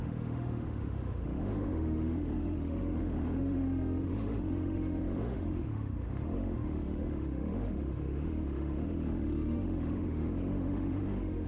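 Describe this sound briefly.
Yamaha WR450F dirt bike's single-cylinder four-stroke engine running steadily under way, heard from on the bike.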